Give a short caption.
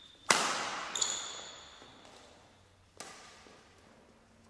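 Badminton rally.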